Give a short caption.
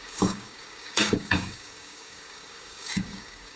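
A wooden spoon knocks and scrapes against a stainless-steel pot while stirring spinach sautéing in oil.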